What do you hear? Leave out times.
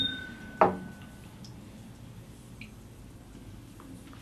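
Two whiskey glasses clinking together in a toast, a single clink with a short ringing tone.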